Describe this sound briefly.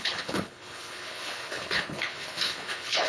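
Handling noise: scattered light knocks and clicks of objects being moved about.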